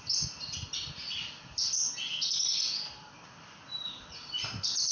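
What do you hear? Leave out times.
Caged Javan bushlark (branjangan, parva form) singing a rapid, unbroken stream of high chirps and trills.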